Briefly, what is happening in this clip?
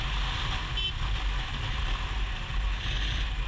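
Steady wind rush and low rumble from riding a Kawasaki ER-6n motorcycle at highway speed.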